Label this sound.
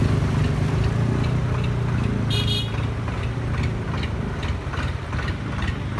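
vehicle engine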